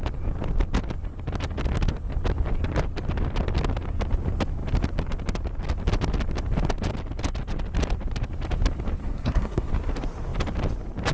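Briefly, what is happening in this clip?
Wind buffeting the microphone on a moving touring motorcycle, gusting irregularly, with the motorcycle's engine running underneath as a steady low drone.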